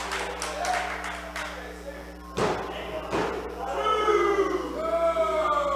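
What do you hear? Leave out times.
Wrestling pin count.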